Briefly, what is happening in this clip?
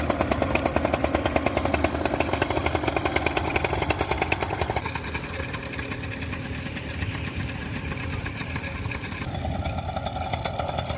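Paramotor's two-stroke engine running at low throttle with a steady buzz, its tone shifting a couple of times.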